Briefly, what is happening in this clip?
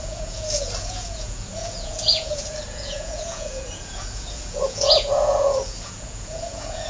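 Spotted doves cooing.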